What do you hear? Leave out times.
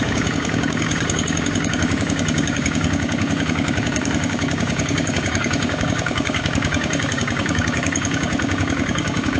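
Small single-cylinder diesel engines of two power tillers running steadily under load as they drag leveling boards through a flooded rice paddy, a fast, even chugging.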